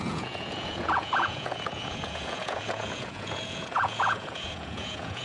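Small electric kick scooter riding along: a steady high-pitched motor whine, with two pairs of quick clacks about three seconds apart as the wheels roll over the pavement joints.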